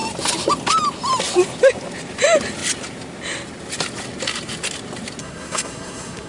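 Two-month-old mixed-breed puppies whimpering and yipping in a run of short cries that rise and fall in pitch during the first three seconds. Scattered knocks and scratches from the puppies moving in a cardboard box continue after the cries stop.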